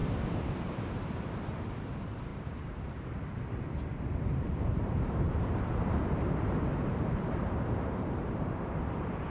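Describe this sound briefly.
Sea surf on a beach: waves breaking and washing in.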